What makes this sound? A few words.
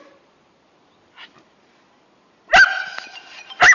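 dog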